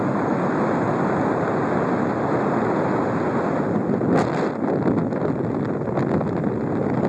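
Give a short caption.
Steady wind rush buffeting the microphone of a camera moving along a highway at road speed, mixed with road noise.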